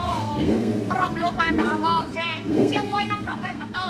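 A woman speaking loudly over the steady low hum of an idling motorcycle engine.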